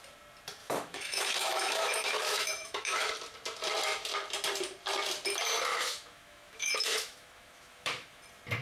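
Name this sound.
ice cubes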